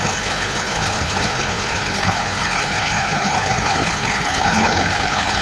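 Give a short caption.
Massey Ferguson 375 tractor's diesel engine running steadily under heavy load while pulling an overloaded sugarcane trolley.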